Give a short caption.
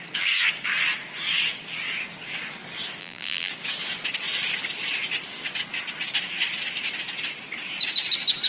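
Large flock of small birds massing on and around power lines: a dense chatter of many overlapping chirps and calls.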